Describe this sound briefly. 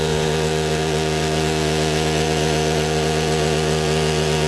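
Walk-behind tiller's small petrol engine running steadily under load while its rotary tines churn the soil.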